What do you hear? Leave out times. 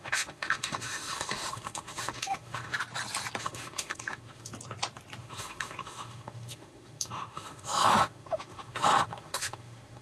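Close-up eating sounds of cup stir-fried noodles: soft chewing and small wet mouth clicks.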